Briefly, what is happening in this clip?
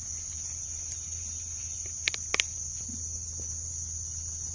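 A steady, high-pitched insect chorus runs throughout.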